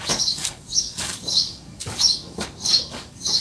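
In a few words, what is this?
bird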